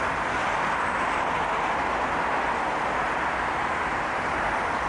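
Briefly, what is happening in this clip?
Steady road-traffic noise of a busy city street.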